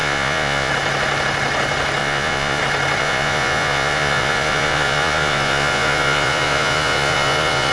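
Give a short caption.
Idling diesel engine of the FDNY Satellite 3 apparatus: a steady, even run with a constant low hum.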